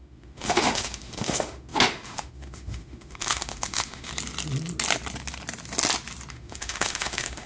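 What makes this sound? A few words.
card pack wrapper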